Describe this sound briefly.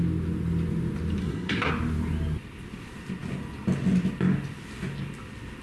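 Small plastic clicks and taps from a Philips DCC portable cassette player's housing being pressed together and worked with a small screwdriver.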